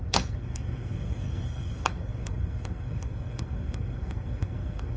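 Whelen HDA-DF-14 strobe power supply firing its flash tube: a sharp snap just after the start and another about two seconds in, with a faint high whine between them, then faint regular ticks about three times a second.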